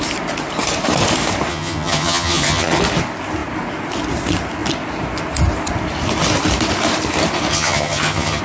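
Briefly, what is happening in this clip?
Small cardboard lipstick boxes being handled, turned and knocked together in the hand, giving scattered irregular clicks and rustles.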